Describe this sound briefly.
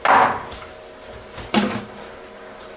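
Kitchen clatter of a stainless steel bowl and pots being handled and set down, a few separate knocks, with short spells of water running from a tap.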